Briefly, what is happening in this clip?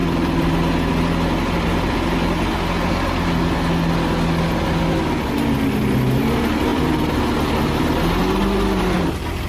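Heavy diesel earthmoving machinery running steadily.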